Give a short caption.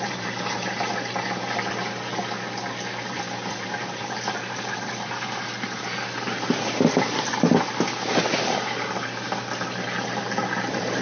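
Small terrarium filter pouring water into the tank's pool: a steady trickle and splash with a faint low hum.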